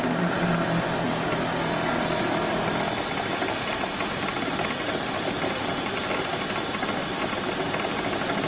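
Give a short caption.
Print-finishing machinery running: a steady, dense mechanical noise of paper-handling machines at work, with no pause.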